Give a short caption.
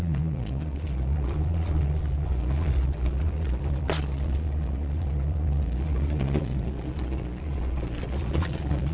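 A vehicle's engine and road noise heard from inside the cabin while driving: a steady low engine hum over rumbling noise.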